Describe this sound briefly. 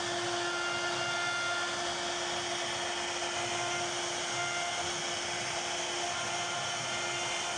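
CNC router spindle running steadily with a constant whine while its bit carves a relief pattern into a wooden panel, the cutting noise mixed in.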